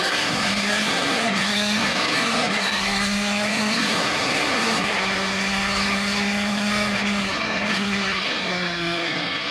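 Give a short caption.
Porsche 911 GT3 R's flat-six racing engine at race pace, heard from inside the car.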